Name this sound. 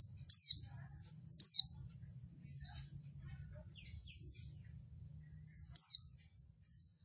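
white-eye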